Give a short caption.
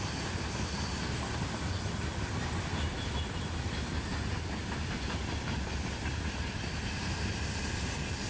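VL11M6 electric locomotive and its freight train of open wagons rolling past: a steady rumble of wheels on rails with clickety-clack over the rail joints.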